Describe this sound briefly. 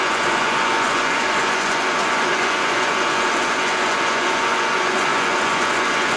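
Inside the cab of a 2020 Yanmar YT333 tractor under way: the engine and drivetrain run at a steady pace. A constant mechanical whine sits over the running noise.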